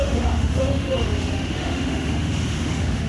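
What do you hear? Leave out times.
Steady low background rumble with faint distant voices.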